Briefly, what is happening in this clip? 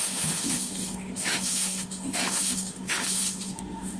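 Serrated knife cutting into a whole peach held in a plastic-gloved hand: short, irregular scraping strokes with crinkling of the plastic glove, over a steady low hum.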